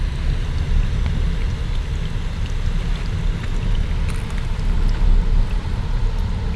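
Water hissing and spraying from a quarter-inch drip irrigation line onto mulch and soil, steady under a low, uneven rumble.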